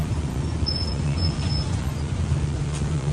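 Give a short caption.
Steady low engine rumble of road traffic.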